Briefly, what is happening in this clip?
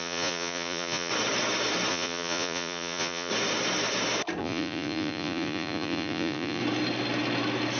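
South Bend 13-inch lathe running, turning a metal part with chips coming off the tool. A steady machine noise.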